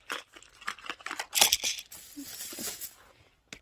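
Cardboard medicine box being opened by hand: irregular clicks and rustles of the flaps and packaging, with a louder crackle about one and a half seconds in and a stretch of crinkling just after.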